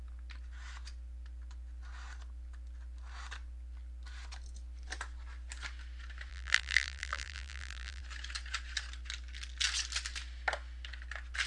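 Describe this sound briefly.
Foil card packs and their box being handled and torn open: repeated crinkling, tearing and rustling with small clicks and taps, over a steady low electrical hum.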